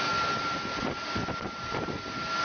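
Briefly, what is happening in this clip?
Jet aircraft engine running with a steady high whine over a rushing noise.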